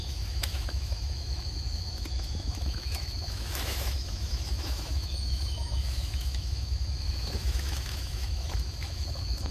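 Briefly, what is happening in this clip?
Steady high-pitched drone of insects in forest undergrowth over a constant low rumble.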